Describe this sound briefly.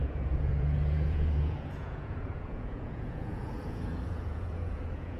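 Road traffic on a city street: cars passing.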